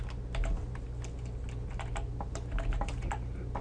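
Typing on a computer keyboard: a quick, irregular run of key clicks, several a second, over a steady low hum.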